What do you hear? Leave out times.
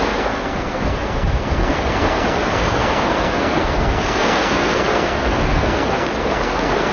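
Wind buffeting the microphone over a choppy sea, with waves washing.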